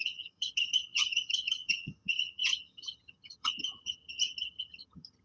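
A marker squeaking and scratching on a whiteboard in quick short strokes as words are written. It stops about half a second before the end.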